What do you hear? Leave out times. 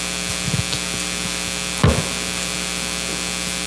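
Steady electrical mains hum on the sound feed.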